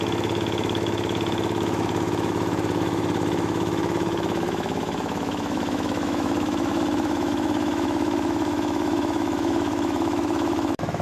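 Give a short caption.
Old 8 hp diesel engine of a rice mill running steadily.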